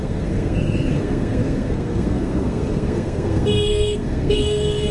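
Vehicle horn honking: a short toot at the start, then a short and a longer blast near the end. Underneath is the steady rumble of a motorcycle engine and wind noise while riding.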